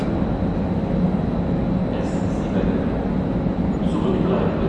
S-Bahn Berlin - S-Bahn trains arrives in station (with a roof, there is noticeable echo from it) - doors opening, annoucments ("S7 nach Ahrensfelde", "Zurückbleiben bitte") closes doors and departs.